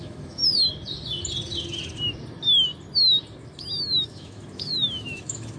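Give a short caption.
Caged paraguayito songbird singing.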